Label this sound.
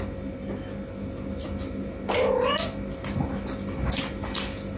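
cat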